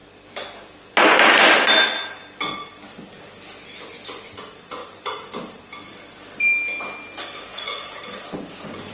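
A spoon stirring thick cheesecake batter in a mixing bowl, clinking and scraping against the bowl in quick, irregular strokes. About half a second in there is a short, loud scraping rush, the loudest sound here.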